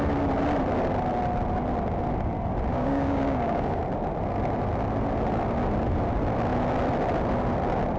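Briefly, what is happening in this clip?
Off-road trail vehicle's engine running under load at speed, heard from on board.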